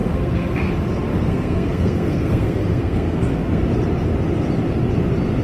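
New York City subway 7 train in motion, heard from inside the car: a steady low rumble of the car running along the track.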